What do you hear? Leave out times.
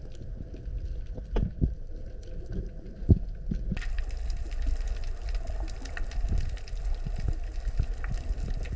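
Water heard underwater: a low muffled rumble with scattered clicks and thumps, growing louder.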